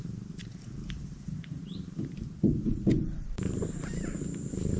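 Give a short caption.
Domestic mother cat purring steadily, a low rhythmic rumble, while her newborn kittens nurse.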